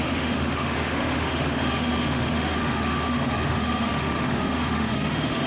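Marine One, a VH-60N helicopter, descending to land: a loud, steady blade beat from the main rotor over the whine of its twin turbine engines.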